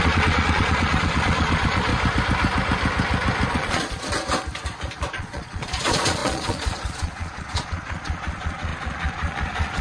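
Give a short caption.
Công nông tipper truck's single-cylinder diesel engine chugging with an even beat while the dump bed is raised to tip its load of soil.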